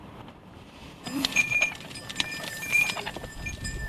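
A herd of reindeer crowded together, starting about a second in: a steady rustle with many small clicks, a single low grunt, and a few thin, high ringing tones.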